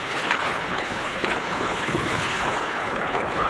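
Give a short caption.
Ice hockey play on a rink: skate blades scraping and carving across the ice in a steady wash of noise, with scattered sharp clicks of sticks and puck.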